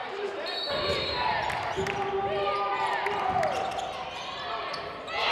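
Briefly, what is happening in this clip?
Live court sound of a basketball game in an arena: the ball bouncing and sneakers squeaking on the hardwood, under a mix of voices from players, bench and crowd.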